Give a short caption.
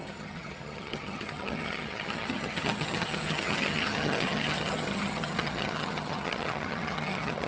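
Hornby OO gauge H Class model steam locomotive running with a rake of three coaches: a steady motor hum with rattling wheels and a few clicks over the track, getting louder as the train comes closer.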